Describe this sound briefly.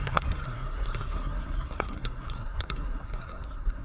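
Wind blasting over the microphone of a car driving at speed.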